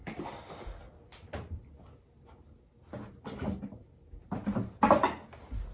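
Rummaging in a cardboard box: rustling packaging and scattered knocks as wrapped prop parts are lifted out, loudest about four and a half seconds in.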